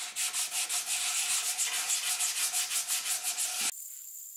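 Sanding block with 80-grit paper rubbed quickly back and forth over a wooden guitar body, rasping strokes in a fast even rhythm, stripping the sealer coat down to bare wood. The strokes stop abruptly about four seconds in, giving way to a steady hiss.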